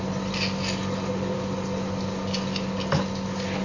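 Onions frying in a covered pot on a gas stove, a steady low hum with a faint sizzle, while the skin is peeled off a frozen tomato by hand with a few soft crackles. One sharp click about three seconds in.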